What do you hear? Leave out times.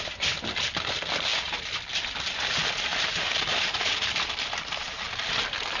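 Aluminium foil crinkling continuously as hands fold and wrap it around a log of dough.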